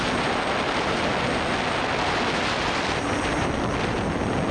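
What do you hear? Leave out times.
Electric motors and propellers of an FPV quadcopter heard from its onboard camera: a steady whirring rush mixed with wind noise, swelling and easing several times.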